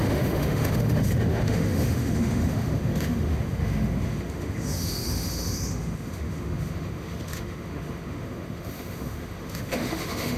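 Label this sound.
vehicle engine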